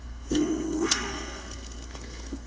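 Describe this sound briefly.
Vise-grip locking pliers being worked onto a broken steel screw in a sewing machine's casting.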